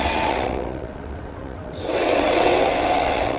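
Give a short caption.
Four small brushless drone motors, without propellers, spinning at low throttle with a steady whine.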